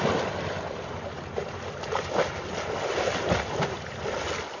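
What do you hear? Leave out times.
Icy water splashing and sloshing as a person wades barefoot into an ice hole.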